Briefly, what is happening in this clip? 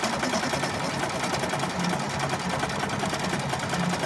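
Bernina E16 sixteen-needle industrial embroidery machine stitching out a design: a steady, fast, even stitching clatter with the machine's motor running underneath.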